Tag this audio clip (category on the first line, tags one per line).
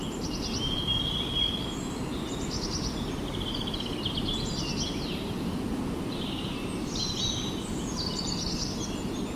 Soundscapes > Nature
sound-installation
field-recording
phenological-recording
weather-data
nature
modified-soundscape
alice-holt-forest
data-to-sound
Dendrophone
artistic-intervention
natural-soundscape
raspberry-pi
soundscape